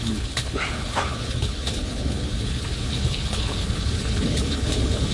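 Sizzling and light crackling from a woodstove cooktop: vegetables frying in butter in a pan over fresh-loaded wood, with scattered small pops over a steady low background noise.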